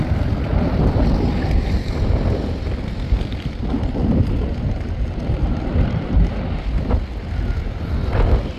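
Wind buffeting the microphone, a steady low rumble, over city street traffic noise from passing vehicles.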